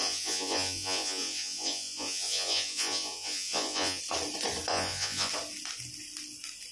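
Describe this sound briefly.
Chopped onions sizzling in oil in a metal kadhai.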